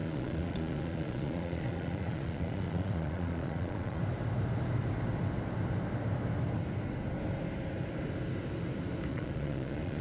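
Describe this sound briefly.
CNC lathe running with its spindle and chuck turning at about 500 rpm, giving a steady mechanical hum and whir.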